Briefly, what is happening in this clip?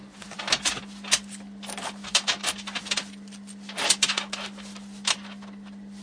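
Small steel parts and magnets clicking and clinking against each other and against a steel workbench as they are handled and fitted together.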